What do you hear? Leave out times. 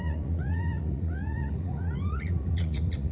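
Baby macaque crying.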